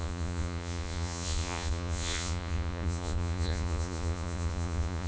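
Red colored pencil shading on sketchbook paper: faint scratching of repeated strokes, with one louder stroke about one and a half seconds in.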